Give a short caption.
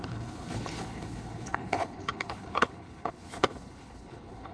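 Irregular sharp clicks and scrapes of a screwdriver tip working in the access holes on the back of a Nissan Qashqai J10 steering wheel, levering at the driver airbag's retaining clips to release it.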